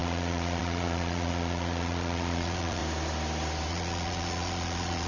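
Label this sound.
sawmill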